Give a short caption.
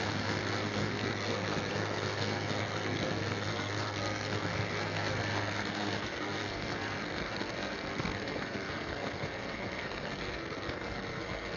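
Motorcycle engine running steadily at highway cruising speed under a constant rush of wind and road noise.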